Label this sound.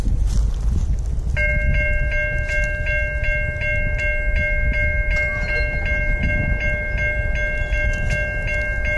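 crossing bell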